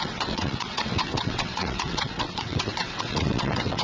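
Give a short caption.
Hooves of a horse pulling a light racing cart at speed on a paved road, a fast, steady clip-clop, with motorcycle engines running alongside.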